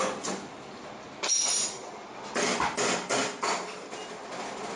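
Sharp clinks and knocks of hard objects. One with a short metallic ring comes about one and a half seconds in, then four follow in quick succession a little past the middle.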